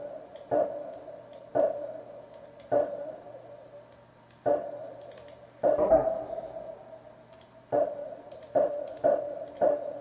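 A short pitched percussive test note played from a DAW about ten times at uneven intervals, each hit ringing out and fading over about a second through a small-room convolution reverb.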